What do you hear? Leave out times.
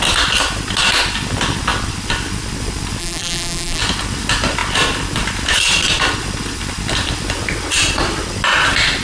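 Irregular light metallic clicks and taps as a small screwdriver works a set screw in a chrome bathroom fitting and the metal parts are handled.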